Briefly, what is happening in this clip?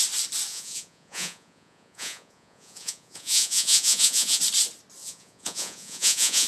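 Hand sanding of a refrigerator's painted sheet-metal top with sandpaper, in quick back-and-forth strokes.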